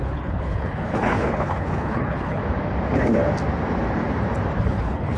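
Steady low rumble of road traffic, with a couple of brief eating sounds about a second and a half and three seconds in, the second one the loudest.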